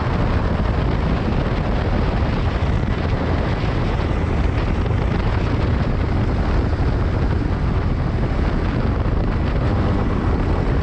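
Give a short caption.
Racing motorcycle engines over a steady loud rumble.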